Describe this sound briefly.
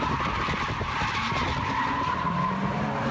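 Drift cars sliding through a corner at full throttle, their engines revving hard up and down over and over, with tyres squealing and skidding. At times two cars run in tandem.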